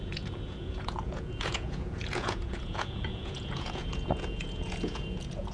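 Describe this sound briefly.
Close-up chewing and crunching of fried fish and rice eaten by hand, with many sharp, irregular crunches as the mouthfuls are bitten and chewed.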